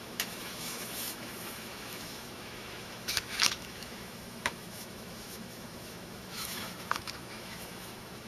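Scattered soft clicks and rustles of a Yorkshire terrier nosing a plush toy in its fabric bed, loudest in a short cluster a little before the middle, over a faint steady low hum.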